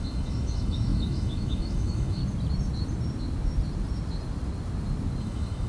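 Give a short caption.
Small birds chirping over a steady low outdoor rumble.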